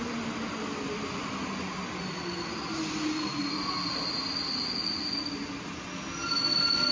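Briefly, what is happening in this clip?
Alstom NS-16 metro train moving along an underground station platform: the rumble of steel wheels on rail with the whine of its traction motors gliding in pitch.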